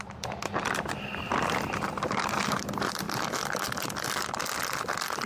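Plastic bag crinkling and rustling with many small crackles as it is handled and shaken, working milk over the fish inside it.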